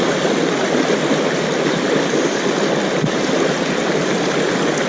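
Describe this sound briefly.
River water rushing steadily over a shallow rocky riffle, with a handful of short sharp knocks on top.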